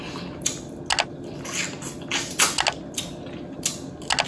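Eating snow crab legs close to the microphone: three sharp crackles, each a quick double click, with softer wet mouth and chewing sounds between.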